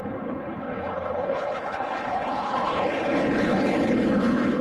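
F-15 fighter jet taking off on afterburner: a rough jet roar that swells over the first few seconds and is loudest about four seconds in.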